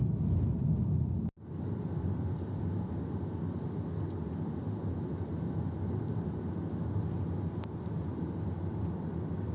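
Steady low road and engine rumble inside a vehicle's cabin while driving at highway speed, cut off for an instant about one and a half seconds in and then continuing unchanged.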